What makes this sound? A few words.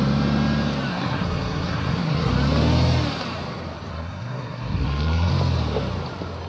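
SUV engine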